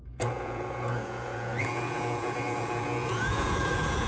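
KitchenAid Classic stand mixer switched on about half a second in, its motor whining as the wire whip beats creamed cookie dough in a stainless steel bowl. The whine steps up in pitch twice as the speed is raised.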